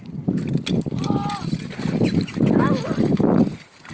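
Indistinct human voices murmuring and talking quietly, loudest near the end.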